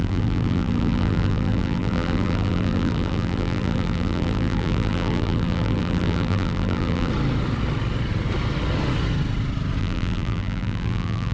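Motorcycle engine running steadily on the move, with a constant hiss over it.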